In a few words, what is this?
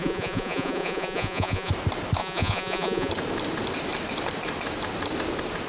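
paintball marker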